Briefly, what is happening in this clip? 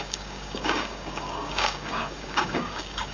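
Metal spoon and fork clinking and scraping against a bowl.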